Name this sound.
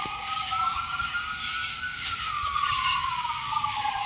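siren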